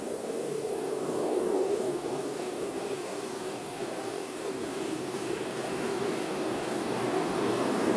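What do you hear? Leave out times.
A rushing roar of air that swells steadily as the Space Shuttle orbiter Columbia glides in low and unpowered to land. It is loudest just before main-gear touchdown.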